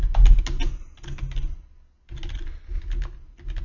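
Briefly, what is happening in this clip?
Typing on a computer keyboard: quick runs of key clicks.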